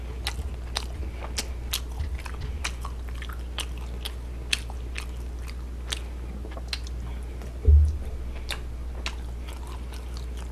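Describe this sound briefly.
A person chewing and biting food close to the microphone: many irregular sharp mouth clicks over a steady low hum.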